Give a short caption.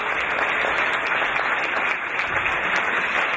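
Audience applauding steadily in a concert hall.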